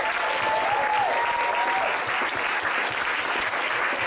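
Audience applauding: dense, steady hand-clapping from many people.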